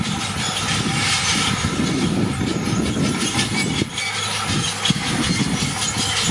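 Crawler bulldozer (Komatsu D41PX) working, its diesel engine running steadily under load while the steel tracks clank and grind, with a brief lull about three and a half seconds in.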